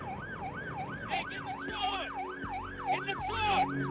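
Vehicle siren in a fast yelp, its pitch sweeping up and down about three times a second, over a low engine hum.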